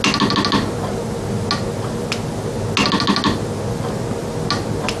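Telegraph key being tapped to key a QRP CW transmitter: two quick runs of about half a dozen sharp clicks and a few single clicks, made by the key and the transmit/receive switch's relay switching over.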